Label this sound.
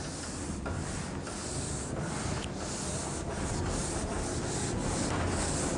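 whiteboard eraser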